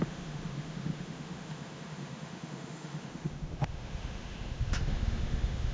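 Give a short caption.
Steady outdoor background hiss with scattered light clicks and knocks.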